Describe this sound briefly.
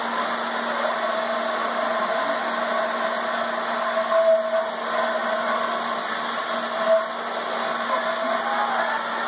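Handheld electric leaf blower running steadily, its rushing air noise blowing into a tube of ping pong balls.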